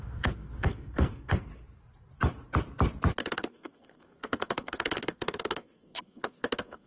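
Hammer blows on the end of a Jeep Cherokee blower motor's shaft, struck through a wooden guard block to drive the stuck motor out of its fan flange. Sharp taps about three a second at first, then, with the footage sped up, fast runs of blows like a rattle, then scattered single taps.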